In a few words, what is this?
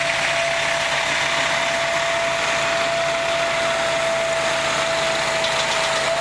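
truck engine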